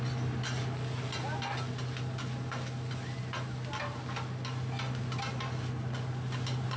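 Fried rice sizzling on a steel flat-top griddle while two metal spatulas scrape and clack against the plate in quick, irregular strokes, over a steady low hum.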